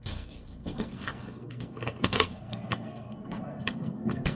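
Scrabble tiles clicking and clattering as they are handled over the board: a quick, irregular run of small hard clicks that starts just after the beginning.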